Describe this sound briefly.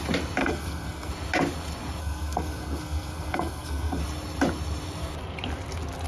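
Spoon or spatula stirring tomato paste into a masala in a pan.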